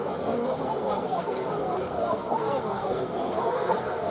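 Crowd of spectators chattering, many voices overlapping at a steady level.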